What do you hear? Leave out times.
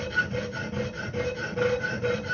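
A coarse hand file rasping back and forth across the steel jaws of needle-nose pliers clamped in a vise, in quick, even, repeated strokes. The file is biting and cutting metal rather than skidding, the sign that the jaws have been annealed soft.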